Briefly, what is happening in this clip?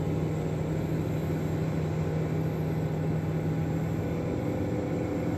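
Boeing 737-800 jet airliner running on the apron during pushback by a tug: a steady jet whine and hum.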